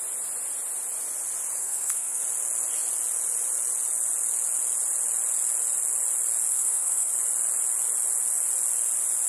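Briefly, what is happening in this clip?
Steady, high-pitched chorus of rainforest insects, unbroken throughout, over a soft rushing noise.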